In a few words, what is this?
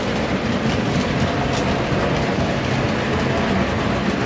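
model train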